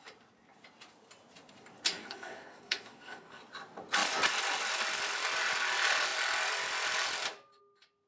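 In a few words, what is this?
impact wrench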